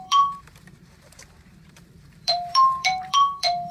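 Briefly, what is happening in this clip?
A short figure of quick, ringing bell-like notes, about seven to a phrase on two or three pitches.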